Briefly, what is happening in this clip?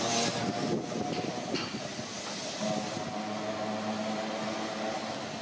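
Old electric streetcar running on street rails.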